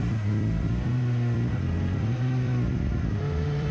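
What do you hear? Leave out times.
Electric RC hovercraft running: its HP server lift fans and brushless propeller motors whine, the pitch rising and falling again and again as the throttle is worked, over a steady high whine.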